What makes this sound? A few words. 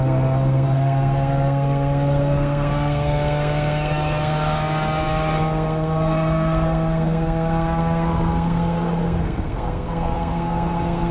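car engine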